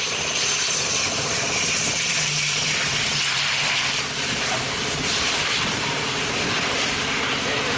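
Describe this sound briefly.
Twin turboprop engines and propellers of an ATR 72 airliner running through touchdown and the landing roll.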